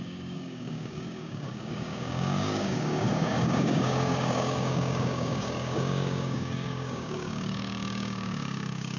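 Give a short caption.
Kawasaki Bayou 250 ATV's single-cylinder four-stroke engine running as the quad drives up and passes close by, its pitch rising and falling with the throttle.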